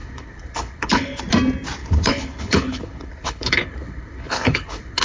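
A string of sharp metal clinks and knocks from a chrome torque wrench and its socket being handled on a bolt clamped in a cast-iron bench vise, a few of them with a short metallic ring, the loudest about a second and a half to one and a half seconds in.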